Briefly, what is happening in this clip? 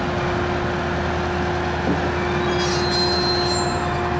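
Diesel genset switcher locomotive running as it moves slowly along the track.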